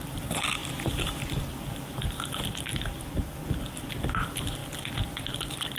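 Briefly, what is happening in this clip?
French bulldog gnawing a dried cow stick chew: irregular crunching and clicking of teeth on the hard stick.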